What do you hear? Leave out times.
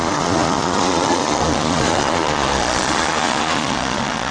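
A vehicle passing on the road.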